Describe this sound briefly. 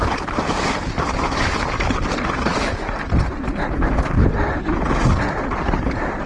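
Mountain bike descending a rocky scree trail at speed: tyres crunching over loose rock and gravel, with constant small knocks and rattles from the bike, mixed with wind on the microphone.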